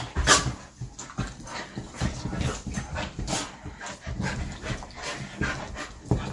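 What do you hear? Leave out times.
Two small dogs play-fighting on couch cushions.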